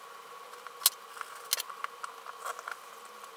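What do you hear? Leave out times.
Irregular sharp clicks and scrapes of a hand tool working the edge of a thick leather card case clamped in a vise, over a faint steady hum.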